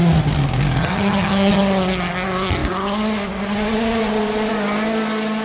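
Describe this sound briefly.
Rally car engine running hard on the stage.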